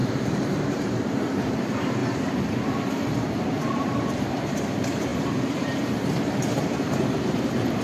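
Steady low rumbling ambient noise of a large shopping-centre atrium, even throughout with no distinct events.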